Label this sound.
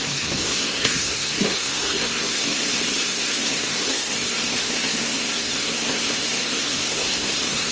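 water tap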